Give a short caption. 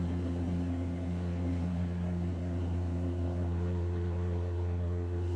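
Cabin drone of the Embraer EMB-120 Brasilia's twin turboprops at climb power.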